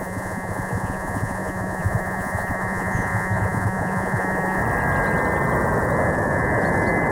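Ilyushin Il-76 jet transport on landing approach, its four turbofan engines heard as a steady rushing noise with a high whine, growing gradually louder as it comes closer.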